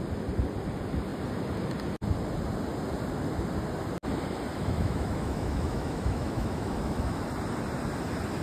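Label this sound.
ocean surf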